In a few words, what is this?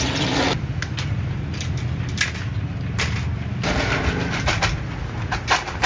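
drill press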